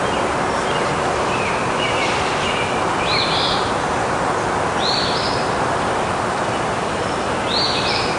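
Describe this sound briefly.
Woodland ambience.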